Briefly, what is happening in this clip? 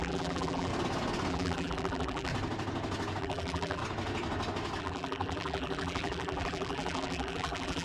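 Big Thunder Mountain Railroad mine train roller coaster running along its track: a steady rumble with a fast rattle from the cars' wheels on the rails and the couplings.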